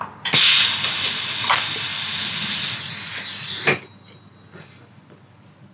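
Welding arc tack-welding a stainless steel exhaust tube. It strikes with a sharp crack about half a second in, hisses steadily for about three and a half seconds with a couple of clicks, and cuts off sharply.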